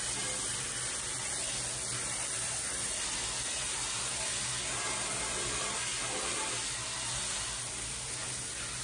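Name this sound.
running water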